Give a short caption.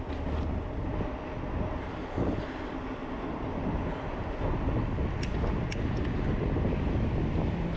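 Road traffic noise: a steady rumble of vehicles on the street.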